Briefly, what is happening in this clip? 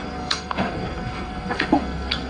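Chewing and mouth smacks while eating steamed fish with the fingers, with a few scattered small clicks.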